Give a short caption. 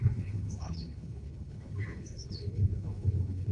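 A bird calling over and over.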